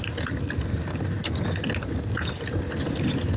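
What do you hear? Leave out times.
Tandem mountain bike descending dirt singletrack: a steady low rumble of the ride, with scattered clicks and rattles from the bike throughout.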